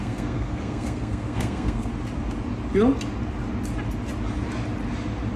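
Restaurant room tone with a steady low hum, light clicks of chopsticks against food and tableware, and one short rising vocal "mm" about halfway through.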